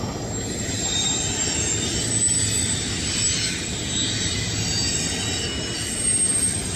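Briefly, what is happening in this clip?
Double-stack intermodal freight cars rolling past: a steady rumble of steel wheels on rail, with high-pitched wheel squeal that swells and fades as the cars round the curve.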